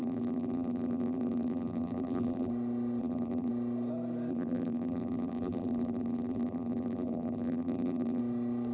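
Steady motor hum of a pull-test rig holding the load on a carabiner, with a few faint creaks. Near the end a single loud, sharp crack: the Climbing Innovations carabiner breaking with its gate open, at about 1468 lb.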